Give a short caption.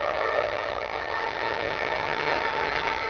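2M62U twin-section diesel locomotive passing close.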